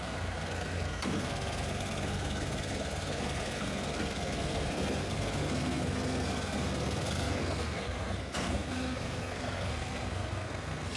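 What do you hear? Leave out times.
Diesel engines of a New Holland 7500 and an old Ford 5630 tractor running steadily while the tractors pull against each other on a chain, with a low pulsing rumble.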